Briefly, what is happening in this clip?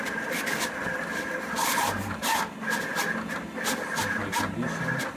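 Roland GX-24 servo vinyl cutter cutting vinyl: a steady motor whine as the carriage and media move.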